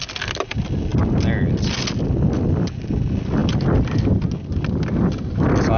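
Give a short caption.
A small steel scale chain clinks and clicks as fingers hook it back onto the body of an RC crawler truck.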